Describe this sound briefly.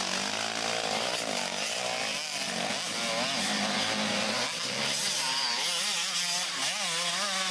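Off-road race engines revving without a break, their pitch rising and falling again and again as the throttle opens and closes.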